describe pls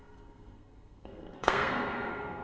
Sound effects > Objects / House appliances
A glass bottle being scraped against a metal staircase. Recorded with a Zoom H1.